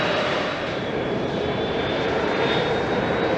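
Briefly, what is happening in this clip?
Turbofan engines of a C-5 Galaxy transport running on the ground: a steady rushing noise with a steady high whine over it.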